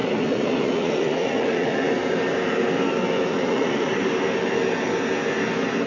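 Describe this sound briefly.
Qihan Donkey E1 Lite robot vacuum running across carpet: a steady hum from its suction fan and spinning side brushes, with several held tones in it.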